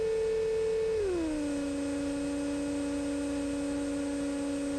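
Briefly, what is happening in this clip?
Steady whine with overtones from the Europa's running engine, picked up through the cockpit intercom feed.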